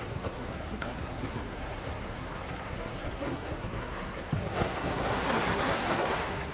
Jizanmilek, Koto island - Sound of the waves
Sound of the waves
Zoom H6 +Rode NT4
29 October 2014, 13:28